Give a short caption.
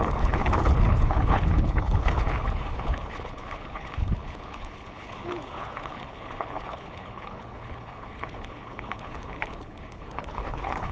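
Mountain bike riding over a dirt and gravel trail: tyres crunching and the bike rattling, under wind buffeting the helmet-mounted microphone.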